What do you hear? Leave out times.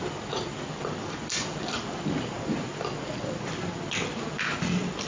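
A person eating chowmein noodles by hand: faint chewing and wet mouth clicks, with a few sharper smacks standing out here and there.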